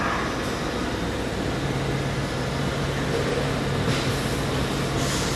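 Chiron FZ 15K S five-axis high-speed machining center running its warm-up program: steady machine noise, with a low hum coming in about two seconds in and two short hisses in the second half.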